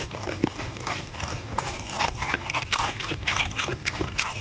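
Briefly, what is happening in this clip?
Packed freezer frost being bitten and chewed: a steady run of crisp crunching crackles.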